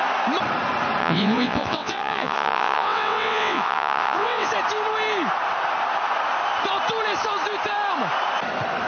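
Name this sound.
stadium crowd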